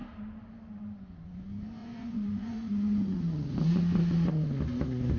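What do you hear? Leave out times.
Rally cars at speed on a gravel special stage, in four short segments cut apart abruptly: each engine revs hard, its pitch climbing and dipping repeatedly as the driver accelerates and lifts through gear changes, with tyre noise on the loose surface.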